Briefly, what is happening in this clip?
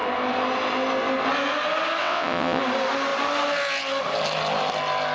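Lamborghini Gallardo V10 with a Larini aftermarket exhaust accelerating hard past.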